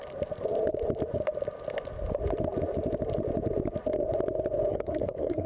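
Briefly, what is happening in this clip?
Muffled underwater sound picked up by a submerged camera.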